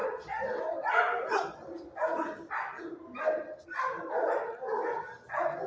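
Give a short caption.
Many dogs barking at once in a shelter kennel block, with barks and yips overlapping in an unbroken din.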